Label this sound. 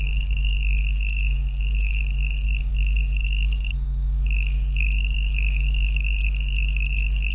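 insect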